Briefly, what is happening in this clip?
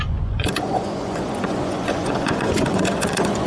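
Small metal parts and tools being handled: a few faint clicks.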